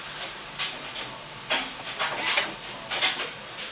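Epson SX405 inkjet printer running its ink-charging cycle after new cartridges are fitted: the print-head carriage shuttles and the mechanism runs in a series of short bursts, the longest and loudest about two to two and a half seconds in.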